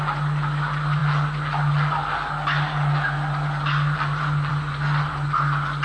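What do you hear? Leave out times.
Grey heron chicks calling in the nest: an irregular run of short, rough calls with a few sharper clicks, over a steady low electrical hum.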